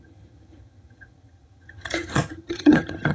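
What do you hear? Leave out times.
A person drinking water from an insulated tumbler.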